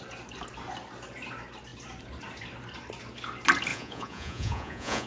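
Water in a bucket splashing as a hand grabs a Geophagus brasiliensis fish: light sloshing, then a sharp splash about three and a half seconds in and more splashing a second later. A faint steady hum runs underneath.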